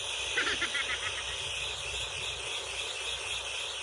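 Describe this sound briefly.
Volvo tow truck's diesel engine idling steadily.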